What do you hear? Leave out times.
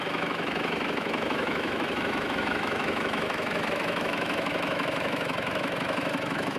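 1988 John Deere 2650 tractor's four-cylinder diesel engine idling steadily.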